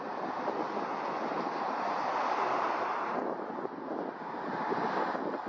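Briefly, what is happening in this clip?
Steady traffic noise of lorries and cars passing on a dual carriageway: tyre roar and diesel engine noise that swells as trucks go by and shifts abruptly several times.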